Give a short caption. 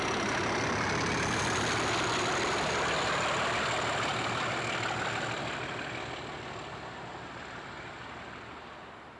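English Electric Class 37 diesel locomotive working hard under power as it accelerates past.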